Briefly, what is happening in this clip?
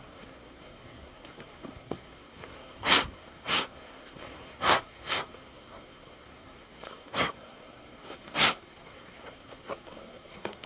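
A person sniffling: about seven short sniffs at uneven intervals.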